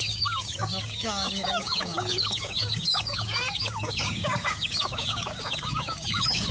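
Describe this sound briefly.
A flock of chickens, many of them half-grown young birds, clucking and calling over and over while they peck at food.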